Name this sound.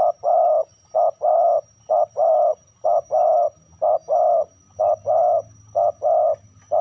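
dove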